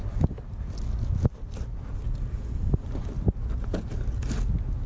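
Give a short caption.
Wind buffeting the microphone, with scattered light clicks and crunches from a fillet knife cutting along a northern pike's bones.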